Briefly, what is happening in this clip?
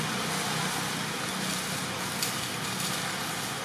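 Steady outdoor background noise, a low rumble under an even hiss.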